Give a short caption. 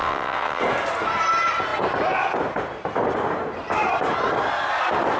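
Pro wrestlers' impacts in the ring.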